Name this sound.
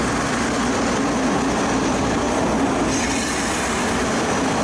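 steam train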